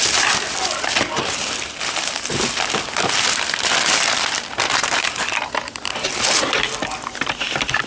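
Clear plastic packaging crinkling and rustling as it is handled, in irregular bursts with sharp crackles.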